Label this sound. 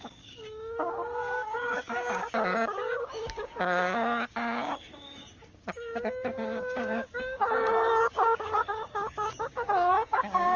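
chicken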